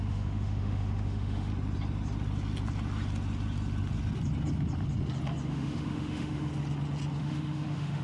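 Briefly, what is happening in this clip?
Full-size Chevrolet Suburban's engine running steadily while hitched to a loaded flatbed trailer.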